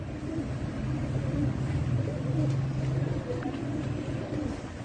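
Domestic pigeons crowded in a wire cage cooing, a low continuous murmur of overlapping coos.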